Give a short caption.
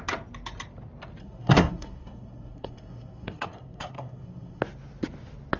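Cutlery and dishes clinking at a dinner table: scattered light clicks.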